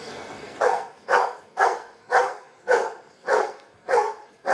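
Large retriever-type dog barking eight times in an even run, about two barks a second, starting just under a second in: counting up to ten on command.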